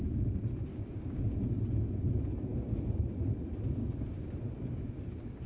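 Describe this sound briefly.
Thunder rolling over steady rain.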